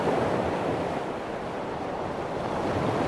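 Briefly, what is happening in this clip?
Ocean surf.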